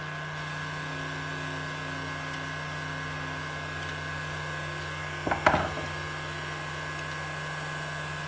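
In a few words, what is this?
screwdriver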